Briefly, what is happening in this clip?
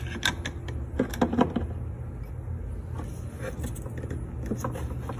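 Scattered clicks and knocks of an old engine wiring harness and its connectors being handled and pulled about in a car's engine bay.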